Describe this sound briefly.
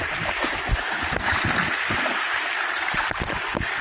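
Creek water running steadily.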